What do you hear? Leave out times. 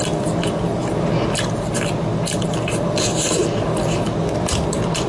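Cooked tiger prawns being pulled apart, peeled and chewed: a scattered string of sharp shell clicks and crackles with wet chewing, over a steady low hum.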